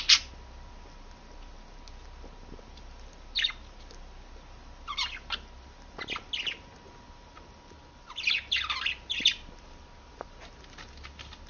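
Pair of courting budgerigars chirping in short scattered bursts of quick high chirps, loudest at the start and in a cluster about two-thirds of the way through.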